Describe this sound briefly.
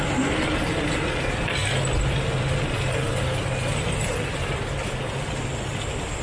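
City street traffic.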